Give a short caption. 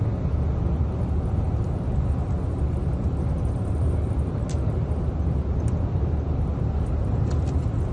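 Steady low rumble of a car driving at highway speed, heard from inside the cabin. A scatter of sharp ticks comes through.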